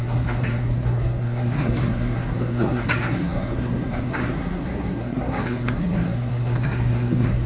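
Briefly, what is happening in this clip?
Plastic wheel-well liner of a C6 Corvette being worked loose by hand, with scattered clicks, knocks and rustles as its fasteners and plastic clips are undone, over a steady low hum.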